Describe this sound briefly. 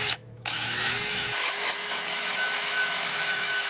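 Cordless drill spinning a wire cup brush against the aluminium barrel of a three-piece wheel, scrubbing old silicone sealant off down to bare metal. The drill runs steadily, with several brief stops and a few shifts in pitch.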